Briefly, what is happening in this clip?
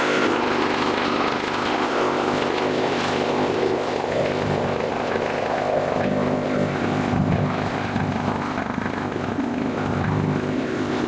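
Airbus H145 twin-turbine rescue helicopter coming in to land.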